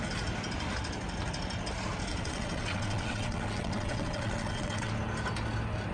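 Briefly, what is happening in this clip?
Small electric cooling fans running with a steady hum: the CPU-cooler fans and a small desk fan cooling a thermoelectric generator on a wood stove's chimney pipe.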